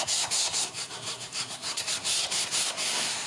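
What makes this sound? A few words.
foam brush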